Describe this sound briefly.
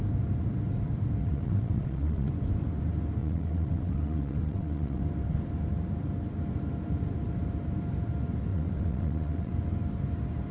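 Boeing 787-8 airliner heard from inside the cabin during takeoff: a loud, steady low rumble of the engines at takeoff power and the wheels on the runway.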